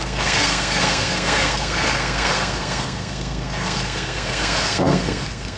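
Gravy sizzling and bubbling in a wok as cornflour slurry is poured in and stirred with a spatula, over a steady low hum. The spatula knocks against the wok about five seconds in.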